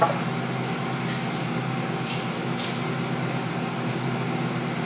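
Steady mechanical room hum, like air conditioning, holding a few constant tones, with a few faint light ticks in the first few seconds.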